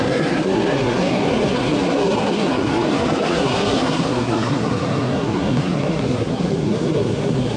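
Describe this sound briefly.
Atlantic surf breaking and washing up on a sandy beach: a steady rush of water that swells louder a few times as waves break.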